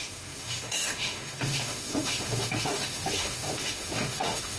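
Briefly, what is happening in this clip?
Slotted wooden spatula stirring and scraping an onion-tomato masala in a kadhai, with a low frying sizzle under it and scattered sharp knocks of the spatula against the pan.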